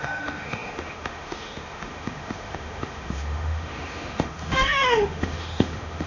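A cat meows once about four and a half seconds in, a short call falling in pitch, over a run of light pats about four a second from a hand tapping a cat's rump.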